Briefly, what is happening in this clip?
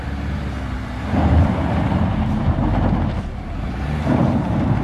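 Renault Master minibus's engine running as it drives slowly up a dirt track, its tyres grinding on the loose ground.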